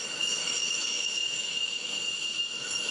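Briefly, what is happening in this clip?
Twin turbofan engines of taxiing F-15 fighter jets whining at low power: one steady high-pitched tone with several higher tones above it.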